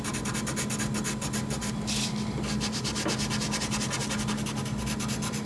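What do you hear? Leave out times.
Wax crayon rubbing on paper in rapid back-and-forth strokes, colouring in a section of a drawing, over a steady low hum.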